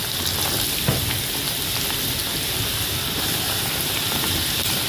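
Battered tofu deep-frying in hot oil: a steady sizzle and fine crackle of bubbling oil, with a sharper tick about a second in and another near the end.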